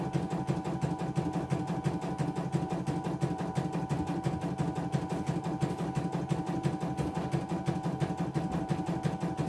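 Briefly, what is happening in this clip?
Computerized embroidery machine stitching a design: fast, even needle strokes over a steady motor whine, running without trouble on its final test after a repair for rough, grinding rotation.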